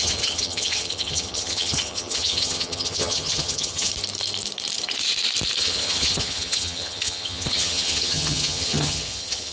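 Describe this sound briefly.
Hot oil sizzling and crackling in a steel kadai as freshly washed raw chicken pieces go in to fry, with many sharp pops.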